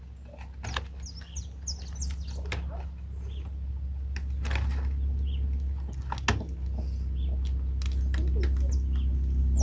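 Small birds chirping in short, high, falling notes, in clusters a few seconds apart. Scattered light clicks and knocks come from wire and wood being handled at the base of the fence.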